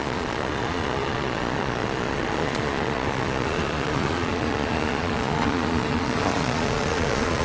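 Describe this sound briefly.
Steady mechanical din of building-site machinery mixed with city traffic, with a constant hum at one pitch running through it.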